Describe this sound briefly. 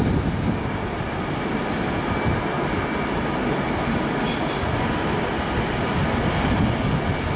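Electric multiple unit running slowly over the pointwork.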